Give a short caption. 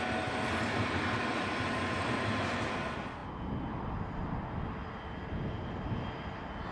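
Pacific National 90 class diesel locomotives, EMD GT46CWM units with sixteen-cylinder two-stroke EMD 710 engines, running past close by with a steady engine drone.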